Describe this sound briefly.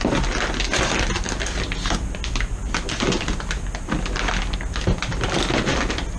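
Clear plastic parts bags crinkling and rustling as they are handled and packed into a cardboard box, with irregular small crackles and clicks.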